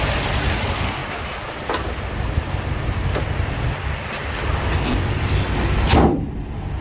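Toyota Innova's 2.0-litre 1TR-FE four-cylinder petrol engine idling steadily. A single loud bang about five and a half seconds in as the bonnet is slammed shut.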